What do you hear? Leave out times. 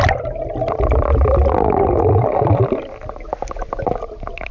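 A diver's exhaled breath bubbling underwater.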